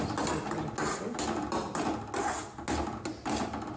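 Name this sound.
spatula and pan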